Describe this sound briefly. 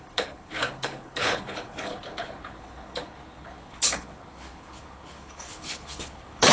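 Scattered metal clicks and knocks as a drill chuck is worked out of a milling machine's spindle.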